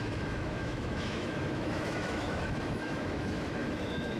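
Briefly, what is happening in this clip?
Double-stack intermodal freight train rolling past at close range: a steady, loud rumble of wheels on rail with clickety-clack over the joints.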